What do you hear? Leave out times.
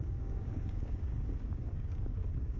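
Motorcycle riding at speed on a wet road in the rain: heavy wind buffeting on the camera microphone over the running engine and the tyres on the wet surface.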